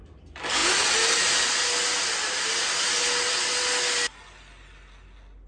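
Electric drill with a 6 mm bit boring into the ceiling, widening a hole so that an 8 mm wall plug will fit. The motor spins up about half a second in, runs steadily for about three and a half seconds and stops suddenly.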